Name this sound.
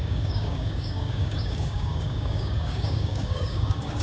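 chirp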